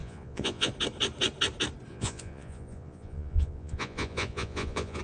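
A coin scratching the coating off a scratch-off lottery ticket in quick strokes, about five a second. The strokes come in three runs, with a pause of nearly two seconds before the last.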